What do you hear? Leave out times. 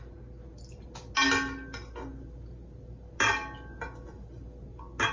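Metal spoon clinking against the pot and the glass blender jar while boiled tomatoes are spooned across.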